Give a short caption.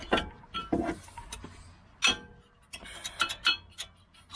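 Irregular metallic clicks, knocks and scraping from a car's front disc brake caliper and pads being handled and pried with a screwdriver.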